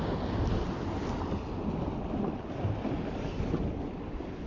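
Sea surf washing against the rocks of a breakwater, with wind buffeting the microphone.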